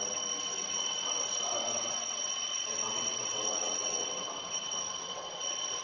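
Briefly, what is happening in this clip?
Voices singing or chanting in a church.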